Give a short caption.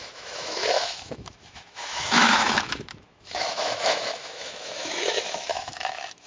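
Pea gravel scooped from its bag with a plastic cup and poured into a plastic bucket, scoop after scoop.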